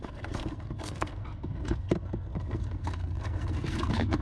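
Live blue crabs scrabbling in a plastic bucket: irregular sharp clicks and scratches of claws and legs on the plastic, over a steady low rumble.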